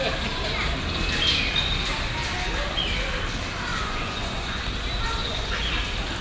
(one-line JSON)
{"title": "Chongqing Park, Banqiao Dist. - in the Park", "date": "2017-04-30 17:18:00", "description": "in the Park, sound of the birds, traffic sound, Child", "latitude": "25.00", "longitude": "121.47", "altitude": "19", "timezone": "Asia/Taipei"}